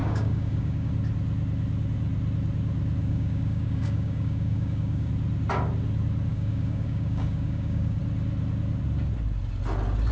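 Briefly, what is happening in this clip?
A motor vehicle engine idling steadily.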